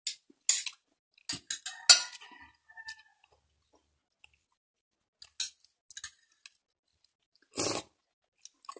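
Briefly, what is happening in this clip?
A person eating from a small glass bowl with a metal spoon: chewing and mouth smacks mixed with sharp clinks of the spoon against the glass, in short, scattered clicks.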